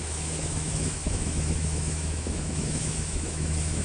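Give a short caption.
Speedboat engine running with a steady low drone while under way, with water rushing past the hull and wind buffeting the microphone.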